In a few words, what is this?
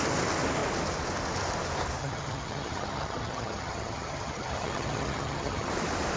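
ocean waves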